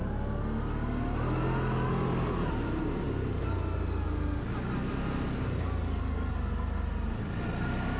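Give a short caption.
CF Moto 850XC ATV's V-twin engine running under way, heard from on the machine, its pitch rising and falling as the rider speeds up and eases off.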